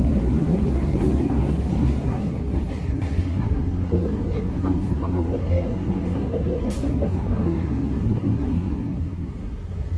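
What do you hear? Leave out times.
Steady low rumble and running noise of a moving passenger train, heard from inside the carriage.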